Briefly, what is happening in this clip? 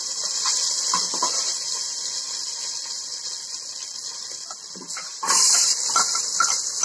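A metal spoon stirring food in an aluminium cooking pot, scraping and clinking against the pot.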